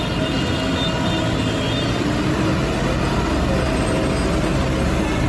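JCB backhoe loader's diesel engine running steadily as the machine manoeuvres on site.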